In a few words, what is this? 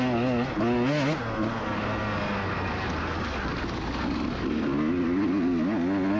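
dirt bike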